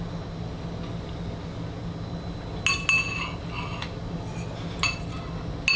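Forks and a spoon clinking against a small metal serving bowl: a series of sharp, ringing clinks starting about two and a half seconds in, over a steady low hum.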